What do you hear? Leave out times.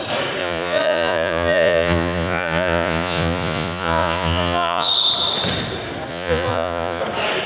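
Indoor futsal play echoing in a large sports hall: players' voices calling out, and the ball thudding on the wooden floor and off players' feet.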